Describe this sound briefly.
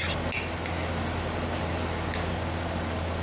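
Metal spatula scraping across the steel cold plate of a rolled-ice-cream machine.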